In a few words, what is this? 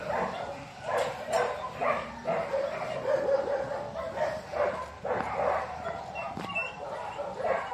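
dog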